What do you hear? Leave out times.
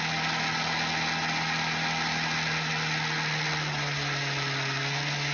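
Quad bike engine running steadily at road speed, its pitch dropping and rising in steps several times, over steady road and wind noise.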